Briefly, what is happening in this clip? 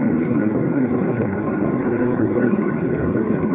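Cabin noise of a Boeing 737-800 climbing out, heard from over the wing: its CFM56-7B turbofans running steadily at climb thrust, a constant rush of air with a few steady hum tones underneath.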